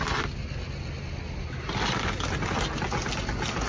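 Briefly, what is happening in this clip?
An engine idling steadily with a rapid mechanical clatter, like a diesel truck left running.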